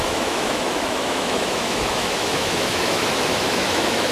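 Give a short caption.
Steady rush of water pouring down a waterfall's cascade.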